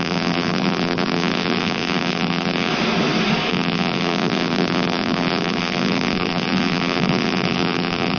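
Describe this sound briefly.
Handheld gas torch burning with a steady hiss, its blue flame played over wood to scorch it.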